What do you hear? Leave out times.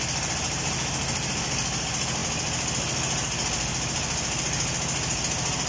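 Boat engine running steadily as a low, even drone, heard from on board while the boat moves across the river.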